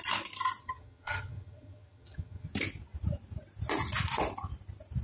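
Scattered light clicks and rustles of hands handling spice containers, roughly a second apart, with a small cluster about three and a half seconds in.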